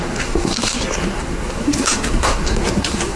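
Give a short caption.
Close-miked eating sounds: chewing, with irregular sharp crunches from bites of fried papad. Fingers squish as they mix soaked rice on steel plates.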